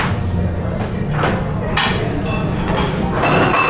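Dishes, glassware and cutlery clinking and knocking in a restaurant: several sharp strikes, some with a brief ringing tone, over a steady low background hum.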